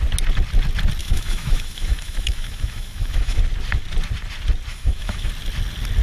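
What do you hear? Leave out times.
Mountain bike ridden fast down a dirt forest trail, heard from a camera mounted on the bike or rider.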